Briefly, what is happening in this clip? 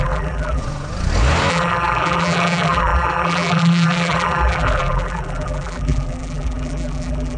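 A 2008 Chevrolet Aveo5's 1.6-litre four-cylinder engine is heard.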